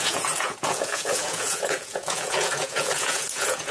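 Pieces of costume jewelry clinking and rattling together as they are handled, a quick run of small clicks.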